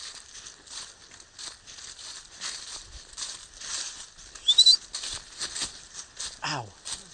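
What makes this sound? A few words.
footsteps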